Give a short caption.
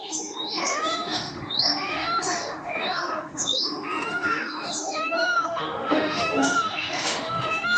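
A busy chorus of many small birds chirping, lots of short arched notes overlapping.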